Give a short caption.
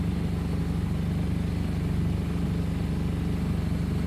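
A small boat's engine running steadily while under way, its pitch holding level throughout.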